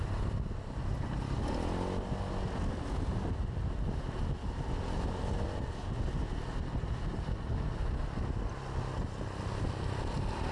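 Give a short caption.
Heavy wind rush on the microphone of a moving Honda Zoomer-X motor scooter, with its small single-cylinder engine running underneath.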